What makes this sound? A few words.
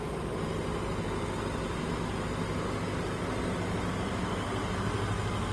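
tractor engine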